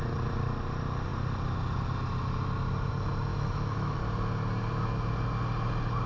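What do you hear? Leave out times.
Touring motorcycle engine running steadily at road speed, heard from the rider's seat with a steady rush of wind and road noise.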